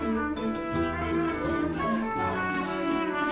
neoscenes: Garrisons memorial mariachi band
CO, USA, 21 January 2012